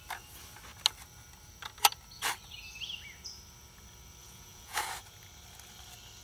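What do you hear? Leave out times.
Scattered sharp metal clicks and clanks as a Do-it bank sinker mold and the valve lever of a Lee bottom-pour lead pot are handled while casting lead sinkers.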